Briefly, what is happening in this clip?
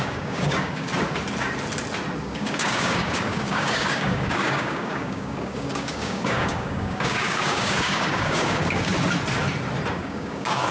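Cat 226B skid-steer loader's diesel engine running under load while its grapple bucket crushes and rips apart wooden racking: repeated cracks, crashes and thuds of splintering timber.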